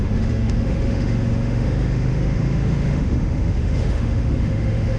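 KTM 990 Adventure's V-twin engine running steadily as the motorcycle rides along a dirt track, with a thin steady tone over the engine.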